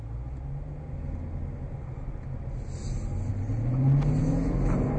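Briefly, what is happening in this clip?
The 6.4-litre SRT Hemi V8 of a Dodge Challenger R/T Scat Pack running, heard from inside the cabin.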